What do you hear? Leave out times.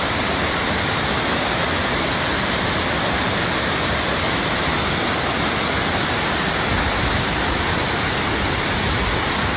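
Multi-tiered waterfall cascading over limestone terraces: a steady, dense rush of falling water.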